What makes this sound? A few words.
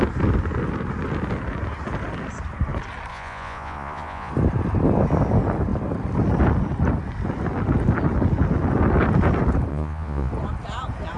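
wind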